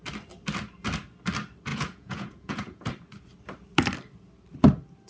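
Slime being squeezed and kneaded by hand, making a quick run of wet clicks about three to four a second, with two louder squelches about four and five seconds in.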